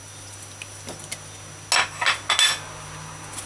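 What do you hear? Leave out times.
Irregular sharp clicks and knocks of a knife, a small plate and raw potato cubes against a glass bowl while potatoes are cubed by hand and dropped in.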